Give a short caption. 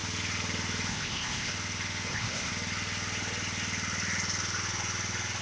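Gas-engine pressure washer running steadily, a low even hum with no change in speed.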